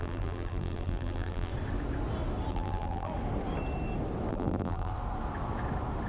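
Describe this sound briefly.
Steady wind rumble on the microphone of a camera riding an electric kick scooter through city traffic. Street traffic noise goes on throughout.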